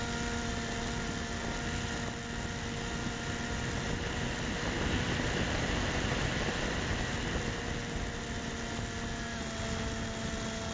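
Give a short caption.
A radio-controlled model airplane's motor and propeller running steadily, heard from the camera on the plane, with air rushing past.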